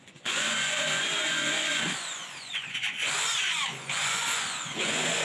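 Handheld power drill run overhead into the ceiling, fixing a chandelier's X-shaped metal mounting bracket. It spins steadily from about half a second in, then its pitch swoops down and back up in three or four shorter trigger pulls.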